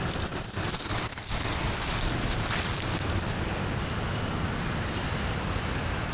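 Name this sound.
chirping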